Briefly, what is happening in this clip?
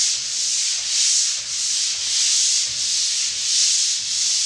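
Manual pole sander rubbing back and forth across the joint compound on a drywall ceiling.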